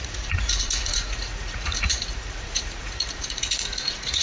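Scattered sharp clicks and light metallic clinks of zip-line harness hardware being handled and clipped on, with two louder knocks about half a second and two seconds in, over a low steady rumble.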